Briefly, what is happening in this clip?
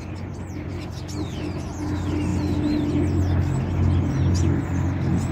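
A flock of small songbirds calling from a tree: many short, overlapping high chirps throughout.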